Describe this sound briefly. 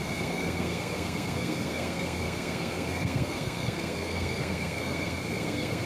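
Crickets chirping in a steady, high, continuous trill, with a few soft low bumps and faint rustling.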